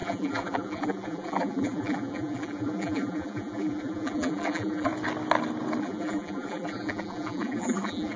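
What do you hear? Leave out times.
German shepherd eating dog food from a bowl: faint, irregular crunching and clicking of chewing and bites.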